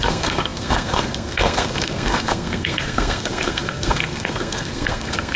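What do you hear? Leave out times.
Block of cheddar cheese being grated on a stainless steel box grater over a plastic bowl: faint, irregular rasping strokes.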